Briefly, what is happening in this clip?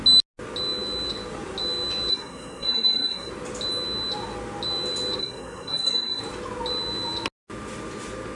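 Instant Pot IP-DUO electric pressure cooker beeping.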